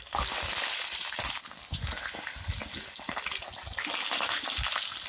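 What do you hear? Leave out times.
Hot oil in an iron kadhai sizzling and crackling with many small pops as battered pieces deep-fry.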